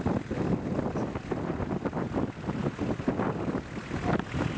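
Lava fountains at a basaltic fissure vent erupting: a loud, continuous rush broken by rapid, irregular bursts as molten spatter is thrown up.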